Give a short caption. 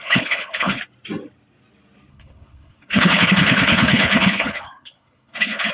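Juki industrial sewing machine stitching upholstery fabric in short runs.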